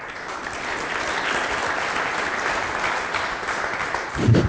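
Audience applauding in a lecture hall, starting suddenly and thinning out near the end. A brief low thud stands out about four and a half seconds in.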